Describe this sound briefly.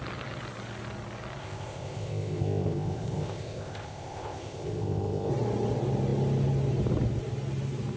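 A motorboat's engine running steadily under way, a constant low hum with wind and water hiss.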